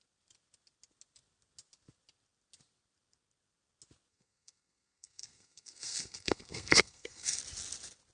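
Footsteps crunching on loose stones and dry leaves. They start about five and a half seconds in, after near silence broken by a few faint ticks, and two sharp clicks stand out in the crunching.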